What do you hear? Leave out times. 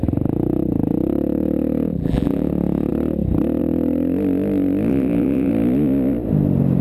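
KTM 350 XC-F's single-cylinder four-stroke engine revving hard through the gears, its pitch repeatedly climbing and dropping as the rider accelerates and rolls off along a dirt trail.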